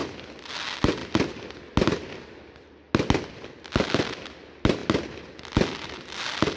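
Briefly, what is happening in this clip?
Fireworks going off in a continuous barrage.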